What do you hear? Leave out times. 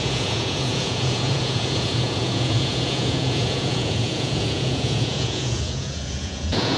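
Turboprop engines of a Biman Bangladesh Airlines De Havilland Dash 8-400 running as it taxis: a steady high engine whine over a low propeller hum.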